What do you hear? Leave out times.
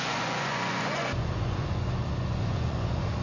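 Engine of heavy construction machinery running steadily at a concrete pour, with faint scrapes and knocks of rakes and shovels working wet concrete. The engine note shifts abruptly a few times.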